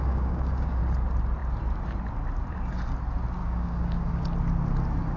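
Pot of red curry with coconut milk simmering and being stirred: a steady bubbling hiss over a low hum, with a few light clicks of the spoon against the pot.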